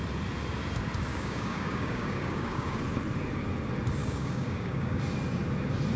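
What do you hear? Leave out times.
Jet engines of a Boeing 757-200 running as the airliner moves along the runway: a steady noise that grows slowly louder.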